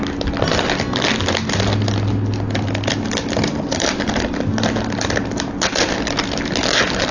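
A food packet crinkling and rustling as it is handled and opened by hand, in irregular crackles.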